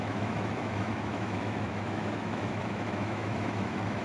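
Repaired 220 V kitchen exhaust fan motor running steadily with its blade spinning: a steady low hum under an even rush of air. It is turning at full speed again, its low-speed fault cured.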